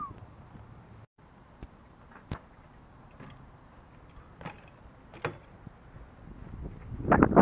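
Scattered light ticks and clicks from BMX bikes on concrete. About seven seconds in, wind noise on the microphone and tyre rumble build quickly as the follow camera picks up speed, and this rush is the loudest part.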